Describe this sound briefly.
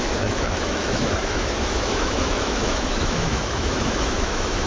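River rapid rushing and churning over rocks close by, a loud, steady, unbroken noise of fast-moving whitewater.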